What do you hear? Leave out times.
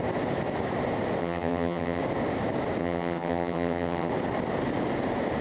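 Steady wind rush on a helmet-mounted camera's microphone at road speed, with a Harley-Davidson Fat Boy's air-cooled V-twin engine running evenly beneath it while cruising.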